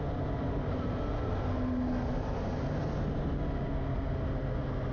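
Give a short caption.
Yamaha XJ6 inline-four motorcycle engine running at road speed, with wind rushing over the microphone.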